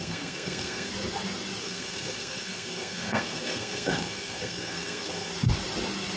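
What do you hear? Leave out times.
Steady low hiss of kitchen background noise, broken by a few short knocks and clicks.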